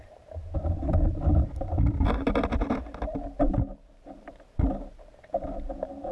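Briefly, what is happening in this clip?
Water sloshing and slapping around a camera housing mounted on a speargun held just under the sea surface, with a low rumble and many irregular knocks and clicks as the gun moves in the water.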